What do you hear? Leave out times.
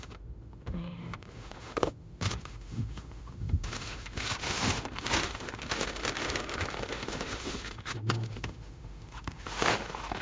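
Brown paper fast-food takeaway bag and cardboard food boxes rustling and crinkling in irregular bursts as food is unpacked by hand.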